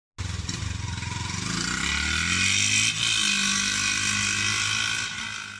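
Yamaha FZ V2.0's 149 cc single-cylinder engine running under way, its exhaust note rising in pitch as the bike accelerates, then holding steady before fading out.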